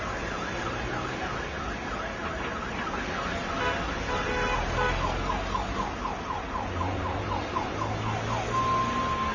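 Car alarm sounding over the low rumble of idling traffic. It cycles through its tones: a warbling sweep repeated a few times a second, then a run of quick rising chirps, then a steady held tone near the end.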